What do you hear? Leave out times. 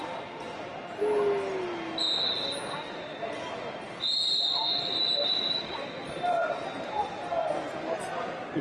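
Referees' whistles blowing in a large echoing gym: five steady shrill blasts.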